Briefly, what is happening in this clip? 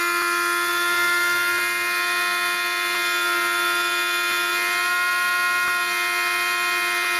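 Electric coffee grinder's motor running at a steady high whine.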